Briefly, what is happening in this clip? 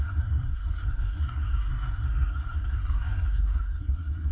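1968 Pontiac LeMans driving, its engine running under steady road noise.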